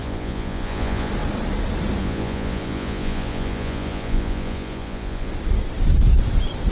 八瑤灣, Manzhou Township - On the coast
On the coast, Bird sound, Sound of the waves, Traffic sound
Manzhou Township, Pingtung County, Taiwan, 23 April, 11:01